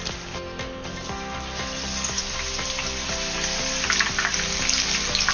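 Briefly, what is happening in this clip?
Batter-coated vegetable tempura deep-frying in hot oil, a steady crackling sizzle.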